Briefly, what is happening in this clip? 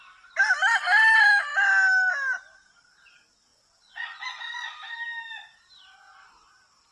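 Rooster crowing.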